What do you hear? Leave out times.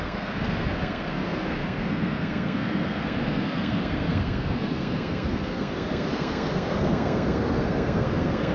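Steady wind noise buffeting the microphone, with the wash of surf on the beach underneath.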